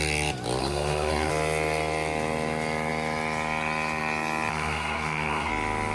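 Motorcycle engine revving hard close by, its pitch climbing, then a motorcycle held at steady high revs down the road, the note rising slightly and then holding before it stops abruptly near the end.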